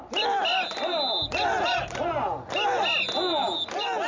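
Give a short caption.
Crowd of mikoshi bearers chanting in unison as they carry and bounce a portable shrine, a rhythm of short, loud shouts one after another.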